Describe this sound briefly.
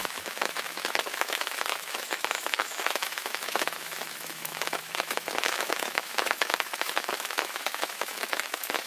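Steady rain falling, a dense, irregular patter of drops.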